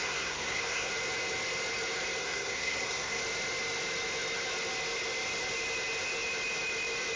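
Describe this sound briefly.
Reciprocating saw with a Milwaukee Torch Nitrus Carbide metal-cutting blade running steadily under load as it cuts through half-inch steel plate, with a constant high metallic whine.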